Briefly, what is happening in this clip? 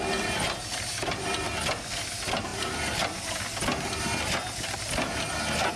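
Replica Fardier du Cugnot steam carriage hissing steam as it gets under way, with a quick, fairly regular run of sharp knocks and clatter from its two-cylinder steam engine and drive.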